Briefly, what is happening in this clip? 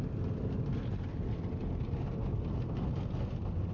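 Steady low rumble of a car driving at road speed on a paved highway, its engine and tyre noise heard from inside the cabin.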